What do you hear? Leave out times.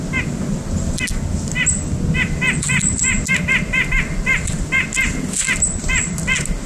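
Blue jay picking through mixed seed on a mesh platform feeder: sharp, irregular clicks and pecks, the loudest sounds throughout.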